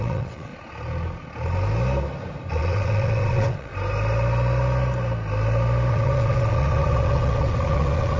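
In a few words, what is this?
backhoe loader engine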